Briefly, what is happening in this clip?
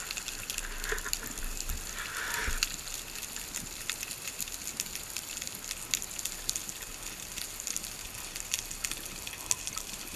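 Muffled underwater water noise and bubbling while a diver grapples with a speared fish.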